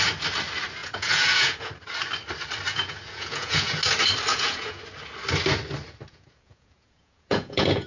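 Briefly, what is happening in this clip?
Steel mainspring of a Cecilian phonograph motor being pulled out of its spring barrel by hand, the coils scraping and clinking against each other and the barrel in uneven bursts.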